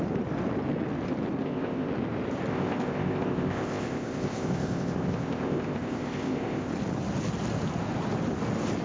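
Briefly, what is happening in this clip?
Steady wind buffeting the microphone over the sea and a sportfishing boat running, a dense rushing noise with a few brief hissy flare-ups.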